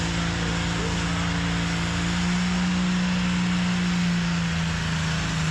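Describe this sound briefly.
Diesel big-rig semi truck making a drag strip run: one loud, steady engine note that climbs slightly.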